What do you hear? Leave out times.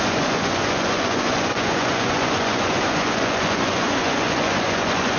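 Waterfall and stream cascades: water pouring over rocks in a steady, loud rush with no breaks.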